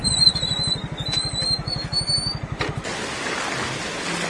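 Motorcycle engine idling with a steady, rapid low putter, with a high wavering whistling tone above it. About three seconds in it cuts off to a steady rushing of floodwater pouring over a road embankment.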